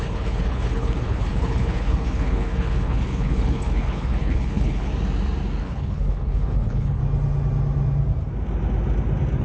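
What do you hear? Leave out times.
Steady outdoor vehicle noise at a truck stop: trucks and traffic running.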